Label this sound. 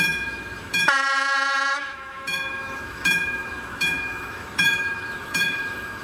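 crossing bell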